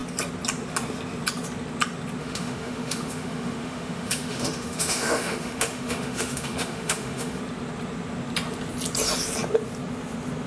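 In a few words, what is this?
chewing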